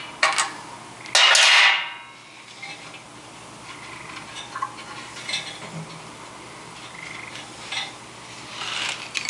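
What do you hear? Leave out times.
Wrench and metal parts clinking and scraping against an old oil burner's steel housing while its oil pump is unbolted: light ticks of the tool working.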